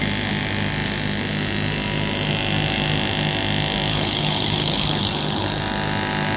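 Steady electrical buzz and hiss with a low pulsing hum underneath.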